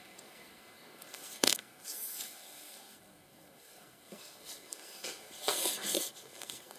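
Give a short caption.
Handling noise on a wooden table: irregular clicks and taps with short rustling and scraping in between.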